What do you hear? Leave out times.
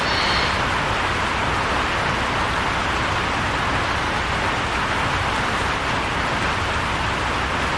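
Steady rain falling on a barn roof, an even hiss.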